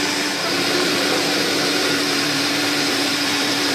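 Metal lathe running with a twist drill boring into the spinning workpiece: a steady machine whir and hiss with one constant tone through it.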